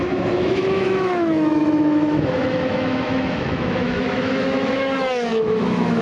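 Several race cars accelerating hard down a straight, engine notes climbing under full throttle and dropping with upshifts about two seconds in and again near the end, a Ferrari 360 Challenge Stradale's V8 among them.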